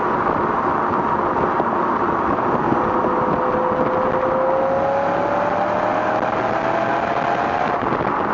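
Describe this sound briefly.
BMW M3's S65 V8 exhaust at a steady cruise, heard from right at the rear exhaust tips and mixed with heavy wind and road noise.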